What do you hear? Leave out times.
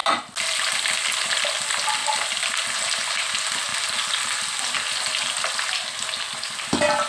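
A metal spoon scraping and stirring cumin seeds in hot oil in a nonstick wok.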